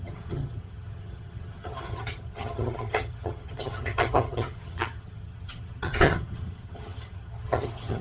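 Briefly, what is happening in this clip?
Scattered light knocks, bumps and rubbing of laminated particleboard furniture panels being handled during flat-pack assembly.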